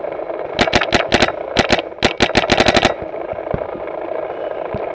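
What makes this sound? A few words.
paintball gun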